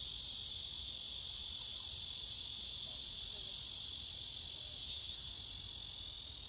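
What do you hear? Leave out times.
Male cicada singing.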